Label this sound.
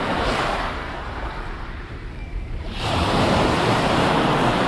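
ocean waves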